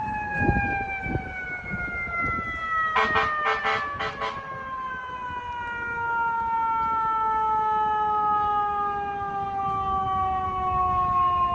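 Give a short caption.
Fire truck's mechanical siren winding slowly down in pitch in one long wail.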